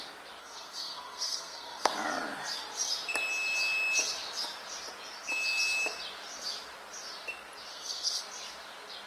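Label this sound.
multimeter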